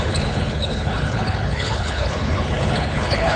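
Courtside sound of a live basketball game: a basketball dribbling on a hardwood court over a steady low arena hum.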